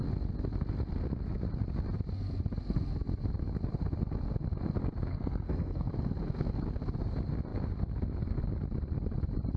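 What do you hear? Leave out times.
BMW R1200GS boxer-twin engine running at road speed, mixed with heavy wind rumble on the microphone.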